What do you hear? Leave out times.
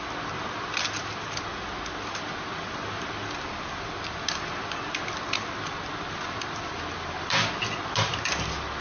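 Small screwdriver scraping and clicking against the plastic impeller housing and cover of a submersible cooler water pump, scratching out dirt and silt that have caked inside and jam the impeller.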